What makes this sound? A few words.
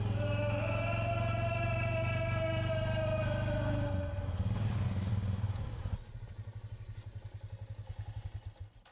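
jeep engine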